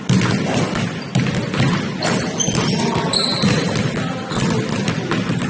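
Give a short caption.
A basketball bouncing on a gym floor amid many short knocks and thuds of play.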